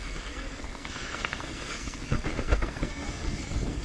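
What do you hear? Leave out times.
Full-suspension Commencal mountain bike rolling over a dirt trail: a steady tyre rumble with frequent clicks and rattles from the bike over roots and stones.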